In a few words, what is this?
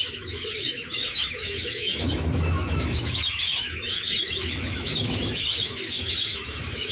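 pigeon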